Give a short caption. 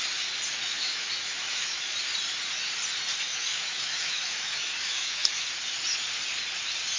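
Huge migrating flock of birds calling overhead, thousands of voices blurring into one steady, hissing wash of chatter.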